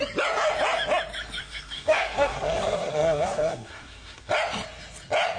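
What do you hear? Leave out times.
A dog barking and snarling aggressively at its own reflection in a mirror, in about four long stretches with a wavering pitch and short breaks between them.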